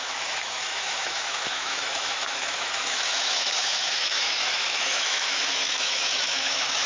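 Graham Farish N gauge class 04 diesel shunter model running round the track with its wagons: the small electric motor's faint whirr and the wheels rolling on the rails, with an occasional light click, growing a little louder about two and a half seconds in as the train passes close.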